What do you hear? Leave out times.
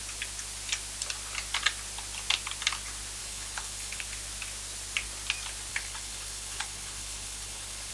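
Typing on a computer keyboard.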